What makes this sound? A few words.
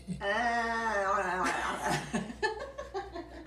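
laughter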